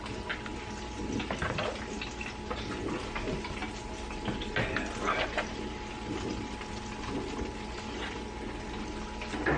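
Hands dredging rabbit pieces in seasoned flour in a plastic bowl: soft rustling and patting, with sharper knocks against the bowl about four and a half and nine and a half seconds in, over a steady low hum.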